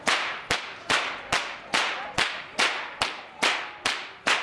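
A whip cracked over and over in a steady rhythm, about two and a half sharp cracks a second, each with a short echo. The cracking stops shortly before the end.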